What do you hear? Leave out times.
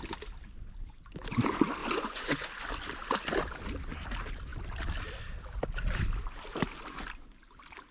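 German wirehaired pointer splashing and sloshing through shallow water with a carp in its mouth.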